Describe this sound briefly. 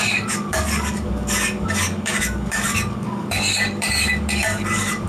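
A spoon scraping and clinking against the inside of a stainless steel saucepan as thick pineapple filling is scraped out: about a dozen short, irregular strokes with a metallic ring.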